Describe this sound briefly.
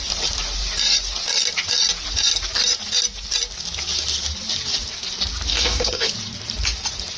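A metal ladle and spoon clink and scrape against a cooking pot and an enamel bowl as soup is stirred and served, over the steady hiss of the pot boiling.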